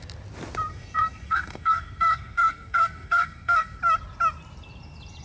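A run of about ten hen-turkey yelps from a hunter's turkey call, evenly spaced at about three a second, each note breaking downward. This is calling meant to bring a passing gobbler back.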